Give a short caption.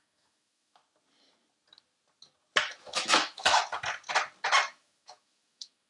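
Handling noise of the opened TRS-80 Color Computer 2's plastic case and an RF lead: scattered light clicks.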